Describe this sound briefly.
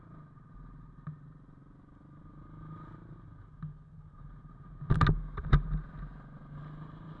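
Suzuki Intruder VS700 V-twin motorcycle engine running steadily.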